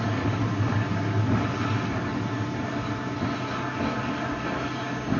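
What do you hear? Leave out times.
Build-A-Bear stuffing machine running, its blower pushing fluffy stuffing through the metal tube into a plush toy.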